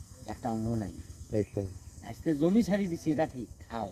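A man talking in short bursts over a steady, high-pitched chorus of insects.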